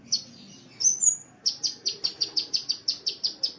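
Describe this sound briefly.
Sunbird ('kolibri') singing.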